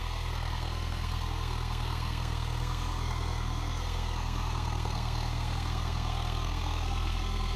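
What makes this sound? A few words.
tractor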